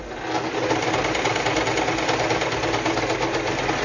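Singer 14SH700 serger starting up just after the beginning and then running at a steady speed with a fast, even rhythm, sewing a narrow three-thread overlock on the right needle as fabric feeds through.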